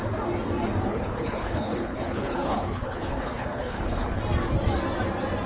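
Chatter of many people talking at once, a steady babble of overlapping voices with no single clear speaker.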